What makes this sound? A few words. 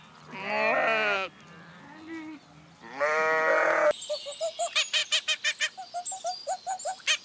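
sheep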